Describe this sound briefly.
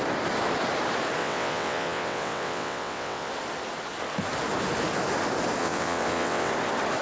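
Ocean surf breaking on a beach.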